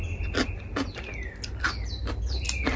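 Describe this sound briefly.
Songbirds chirping and whistling, with short sliding notes and a held high note. Scattered sharp clicks come from a cooked Dungeness crab's shell being picked apart by hand.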